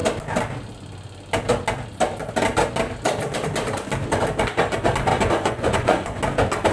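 Twin-tub washing machine's spin dryer running with a low hum and a rapid, irregular clattering and knocking that gets heavier about one and a half seconds in. This is typical of a damaged, loose or detached spin-shaft seal.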